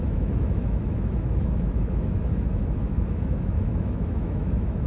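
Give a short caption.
Car cruising at highway speed, heard from inside the cabin: a steady low rumble of engine, tyre and road noise.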